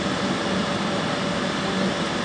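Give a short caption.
Southern Class 377 Electrostar electric train standing at the platform, its ventilation and auxiliary equipment giving a steady hum with a low drone and a fainter higher tone.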